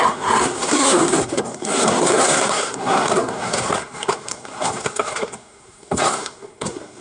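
Cardboard packaging being handled: box flaps and inner cardboard rubbing and scraping as the box is opened and its contents slid out, busy for the first half, then a few shorter scrapes and knocks.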